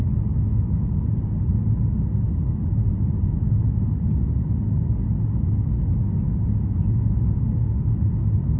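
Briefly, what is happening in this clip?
Steady low rumble of cabin noise inside a Boeing 737-800 descending on approach to land, from its CFM56-7B engines and the air rushing past the airframe with the flaps extended.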